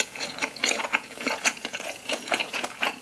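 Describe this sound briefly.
Close-miked eating of soft Korean fish cake (eomuk): biting it off a skewer and chewing, with many wet mouth clicks and several louder slurps.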